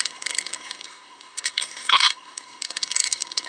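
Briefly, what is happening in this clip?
Small handling sounds of hands working wires and metal fittings inside a steel disk-drive case: scattered light clicks and rustles.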